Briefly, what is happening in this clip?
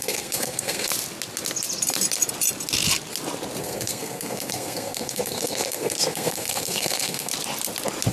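Corn cobs roasting on glowing charcoal, crackling with many irregular sharp pops, while a hand fan flaps air over the embers.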